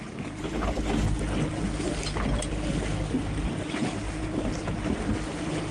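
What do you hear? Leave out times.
Motorboat engine running steadily under wind noise on the microphone, with water splashing against the hull.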